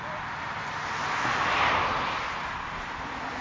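A car driving past on the road, its tyre noise on the asphalt swelling to a peak about one and a half seconds in and then fading away.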